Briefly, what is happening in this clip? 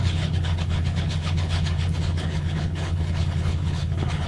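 Wooden stir stick scraping and stirring five-minute epoxy on a flat board surface in quick repeated strokes, over a steady low hum.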